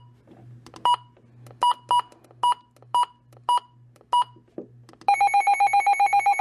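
Handheld weather radio's button beeps, eight short beeps as its menu is stepped through. About five seconds in, its alert tone starts: a loud, fast-pulsing beep, the radio's alert test.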